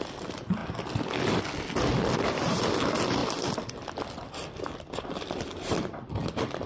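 Plastic Amazon poly mailer bag crinkling and rustling in irregular bursts as it is handled and cut open with scissors, loudest about one and a half seconds in.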